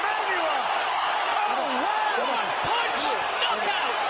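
Arena crowd cheering and shouting after a knockout, many voices overlapping in a loud, continuous roar.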